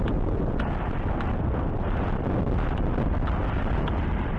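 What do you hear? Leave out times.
Wind and road noise inside a moving pickup truck's cab with the sunroof open, the air rushing over the roof rack.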